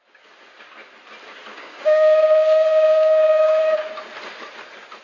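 Steam locomotive whistle sounding one long, steady, shrill blast of about two seconds, with a hiss that builds up before it and dies away after it.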